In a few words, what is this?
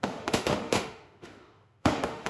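firecracker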